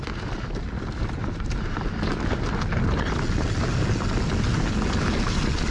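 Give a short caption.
Specialized Stumpjumper Evo Alloy mountain bike descending dirt singletrack at speed: a steady rush of tyre and wind noise, with frequent small clicks and knocks as the bike rattles over roots and stones.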